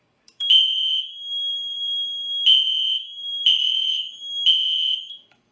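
Fire alarm horn-strobe set off by a pulled manual pull station on a Fire-Lite MS-4424B panel, starting about half a second in with a loud, steady high-pitched tone and a sharp click about once a second. It cuts off shortly before the end as the alarm is silenced at the panel.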